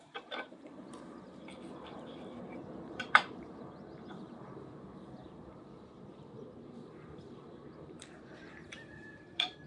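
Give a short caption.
Cutlery and dishes clinking at a table.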